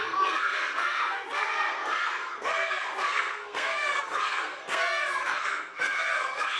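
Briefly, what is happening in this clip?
A crowd of young children shouting and cheering together, many high voices overlapping without a break.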